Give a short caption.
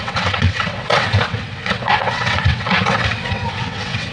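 Square sheet of origami paper being folded and creased by hand.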